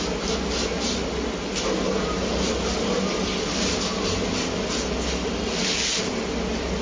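Green papaya skin being shaved off against the curved blade of a boti: a series of short scraping strokes, the longest and loudest near the end.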